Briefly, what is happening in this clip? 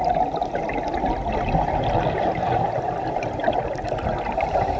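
Steady, muffled underwater water noise, picked up by a camera sealed in its waterproof housing on a scuba dive.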